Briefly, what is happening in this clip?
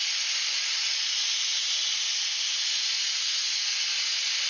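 Gas torch flame hissing steadily as it is held on a flat steel bar.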